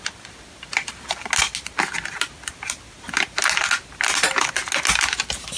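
Handling of a strip of glue dots on its paper backing: irregular light clicks and crinkling rustles as dots are peeled off. They start about half a second in and come thickest in the second half.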